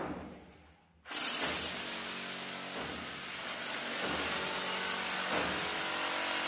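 Handheld electric power tool working masonry, which stops briefly and starts again about a second in, then runs steadily with a high motor whine.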